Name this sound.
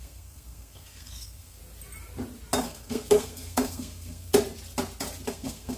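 stirring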